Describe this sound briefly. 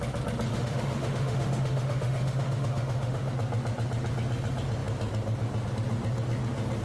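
Vintage tractor engine running at a steady speed, a low, even drone.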